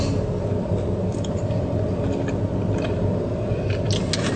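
A bite into a glazed donut followed by quiet chewing, with a few faint clicks and a short cluster of sharper clicks near the end, over a low steady hum in the car's cabin.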